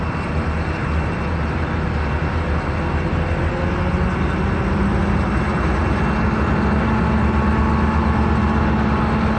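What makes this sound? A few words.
diesel locomotive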